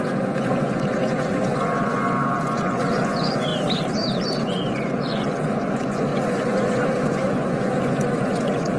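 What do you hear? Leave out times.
A steady, faint rushing noise like running water.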